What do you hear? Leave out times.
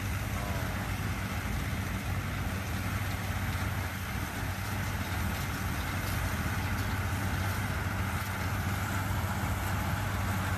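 Allis-Chalmers tractor engine running steadily under load, pulling a small square baler that is picking up and baling straw from a windrow.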